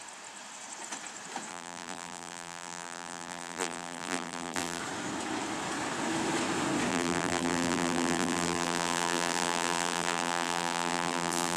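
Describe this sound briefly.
TEP70BS diesel locomotive with its 16-cylinder diesel engine running as it approaches slowly and passes close by.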